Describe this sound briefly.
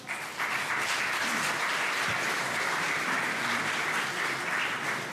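Congregation applauding in a church hall.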